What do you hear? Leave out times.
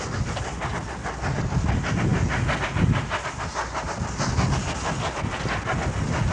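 Wood-burning steam locomotive running, its exhaust beating fast and evenly over a low rumble.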